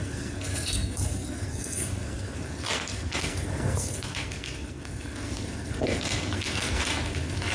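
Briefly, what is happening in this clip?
Plastic packaging crinkling and rustling, with scattered light metal clinks and knocks, as steel saddle-stay brackets and bagged hardware are unwrapped and handled.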